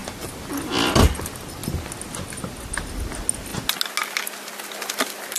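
Light metallic jangling and scattered clicks, with one sharp knock about half a second in.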